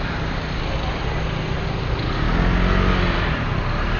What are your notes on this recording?
Walking in the collection of residential communities, Birdsong, Traffic Sound, The weather is very hot, Traveling by train